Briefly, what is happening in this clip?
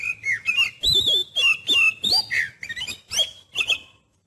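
Oriental magpie-robin (kacer) singing.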